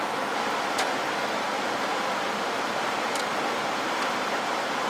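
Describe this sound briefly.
Steady rushing of a biosafety cabinet's blower and airflow, with three faint light clicks.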